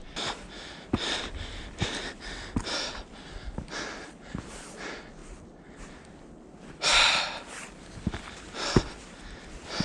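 A hiker breathing hard while climbing a stony mountain path, a quick breath about every half second, with a louder burst about seven seconds in and footsteps on stones in the second half. The heavy breathing comes from the effort of climbing at high altitude.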